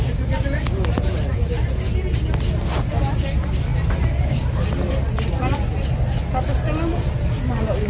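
Fish-market ambience: a steady low rumble under background chatter of voices, with a few sharp clicks of a knife against the wooden chopping block as a tuna is filleted.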